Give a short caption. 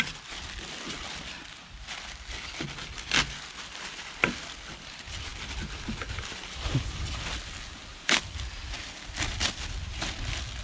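Kitchen knife cutting through a plastic bag stretched over an aluminium pot lid, trimming it around the rim. The plastic crinkles and rustles.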